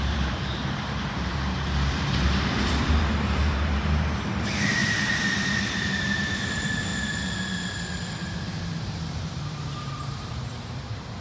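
Low rumble of a large passing vehicle, loudest about three seconds in. From about four and a half seconds in, a high steady whine, slowly falling in pitch, sounds over it for a few seconds.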